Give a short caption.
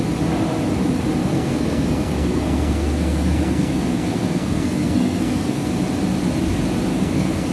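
Steady, unbroken din of palm oil mill machinery running, with a low hum, where a large rotating drum thresher turns oil palm fruit bunches.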